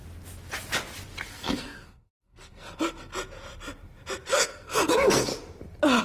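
A woman's sharp gasping in-breaths and strained voiced sounds, the build-up of an allergic sneeze fit. The loudest comes a little past the middle, with another falling one near the end.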